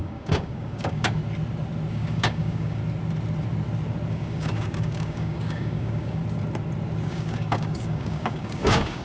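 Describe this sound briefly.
Hummer H2's V8 idling with the air conditioning running, heard from inside the cab.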